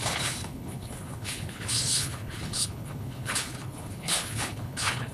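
Black marker pen drawing on paper: a series of short, faint scratchy strokes, some quick and some longer, at an irregular pace.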